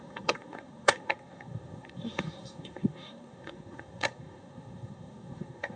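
Handling noise from hands moving small toys right at the microphone. About half a dozen irregular sharp clicks and taps come with soft rustling between them, and the loudest click falls a little over half a second in.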